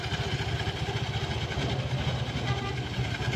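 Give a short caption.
Yamaha Mio Sporty scooter's single-cylinder engine running steadily with the CVT cover off, belt and pulleys spinning and the CVT noisy: the noise is traced to an oversized shim ring fitted at the rear pulley, which has worn other parts.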